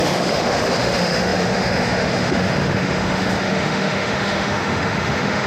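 A heavy vehicle's engine drones steadily as it passes on the road, fading about four and a half seconds in, with a few faint high bird chirps near the end.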